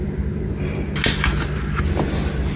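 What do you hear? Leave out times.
Small metal rifle parts of a Q Honey Badger upper clicking and tapping as they are handled and set down on a table.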